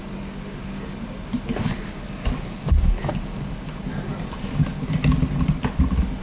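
A few clicks and one louder thump about two and a half seconds in, then typing on a computer keyboard: a quick run of key clicks in the last two seconds.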